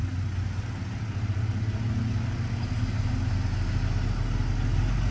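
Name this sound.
diesel engine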